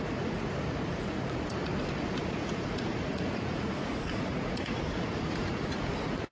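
Kindling and split firewood catching in a small fire pit, crackling with scattered sharp ticks over a steady low rush, and one louder pop about four and a half seconds in. The sound cuts off abruptly near the end.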